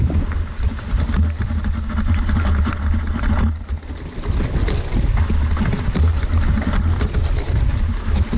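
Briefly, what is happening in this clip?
Wind buffeting the microphone, over the rattle and knocking of a mountain bike rolling fast downhill on a rough dirt trail.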